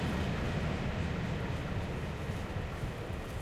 Train Passing By (Krippen)
A train passing by in the area of Krippen, Germany. It's like ab and flow. But with a train!
close-proximity, train, train-passing-by